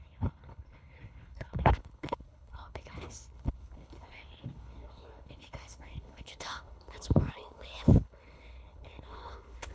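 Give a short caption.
Low whispered voices, with phone-handling rustles and a few sharp knocks.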